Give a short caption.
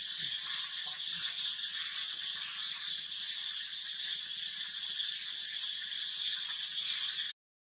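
Steady, high-pitched insect chorus, a continuous shrill buzzing.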